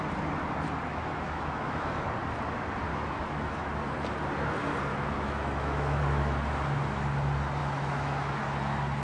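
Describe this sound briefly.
Honda Goldwing GL1500's flat-six engine idling steadily.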